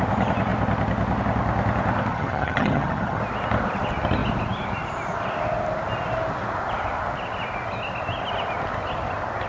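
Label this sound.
motorcycle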